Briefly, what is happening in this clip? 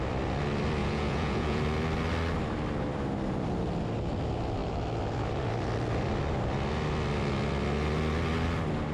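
Open 500 outlaw kart engine racing around a dirt oval.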